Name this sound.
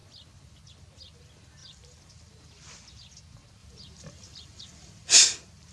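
animal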